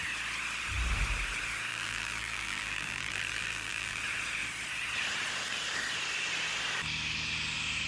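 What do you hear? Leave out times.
A pressure washer's high-pressure water jet blasting a stone patio, a steady loud hiss over a low steady engine hum.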